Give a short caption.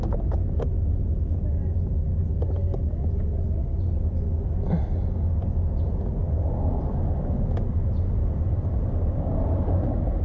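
A steady low rumble with scattered small clicks and taps as a Torx driver is worked on the steering-wheel airbag screws.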